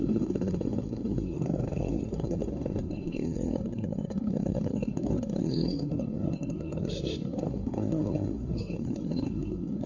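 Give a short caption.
Two-stroke motorcycle engine running at low speed on a rough dirt trail, its revs rising and falling, with a few short knocks.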